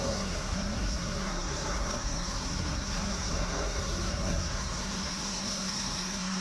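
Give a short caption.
Onboard sound of an IndyCar's Honda 2.2-litre twin-turbo V6 pulling hard at high revs down a straight.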